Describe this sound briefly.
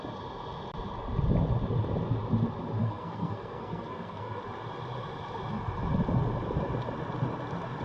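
Scuba diver breathing through a regulator underwater.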